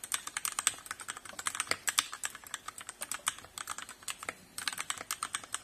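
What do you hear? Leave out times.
Fast, continuous typing on an Ajazz 870T mechanical keyboard with stock red linear switches.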